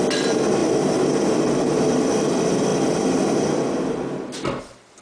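Gas forge burner running with a steady roar, which cuts off abruptly near the end with a click.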